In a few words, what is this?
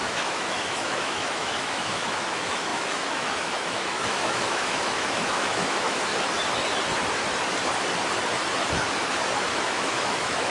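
rain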